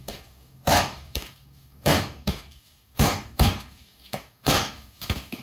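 Rubber mallet whacking the side of a 3D-printed puzzle box core, to break loose gears that printed fused together. There are about four hard knocks roughly a second apart, each followed by a lighter one.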